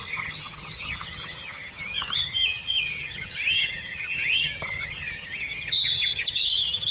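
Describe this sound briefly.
A busy chorus of many birds chirping and calling over one another, with short rapid warbles and whistles overlapping throughout.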